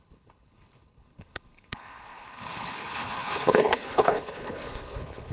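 Two sharp clicks, then a firecracker fuse burning with a steady hiss and crackle that swells after a couple of seconds. A low thump comes near the end.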